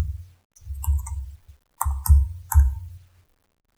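Computer keyboard keys being typed, quietly, in four short bursts of clicks with soft thuds.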